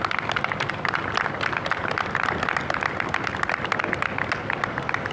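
A small group applauding, separate hand claps that die away about four and a half seconds in.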